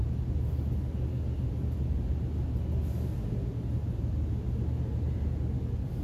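A steady low rumble throughout, with a few faint light ticks over it.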